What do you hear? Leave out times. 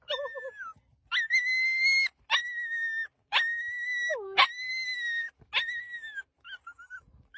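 Frightened puppy whining.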